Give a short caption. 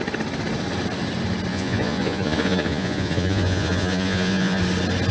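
Sikorsky S-58 helicopter hovering and moving low overhead: the steady throb of its rotor and engine.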